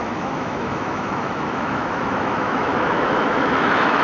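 Outdoor city noise: a rushing sound from an approaching vehicle, growing steadily louder.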